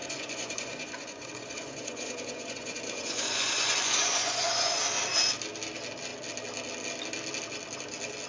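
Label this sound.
bandsaw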